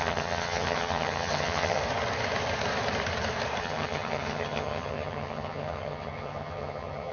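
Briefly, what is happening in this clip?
Model passenger train running past on the layout's track, wheels rumbling on the rails.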